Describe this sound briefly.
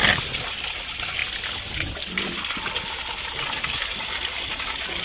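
Whey gushing from a hose and splashing into a pig trough, with a few short grunts from the pigs crowding it to drink.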